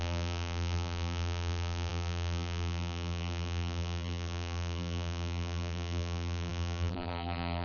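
Steady hissing background noise with no distinct events; about six and a half seconds in, the sound changes abruptly at an edit.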